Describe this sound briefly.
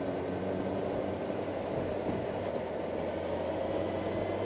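Motorcycle on the move: the engine runs steadily with small changes in pitch, under constant wind and road noise heard from the rider's seat.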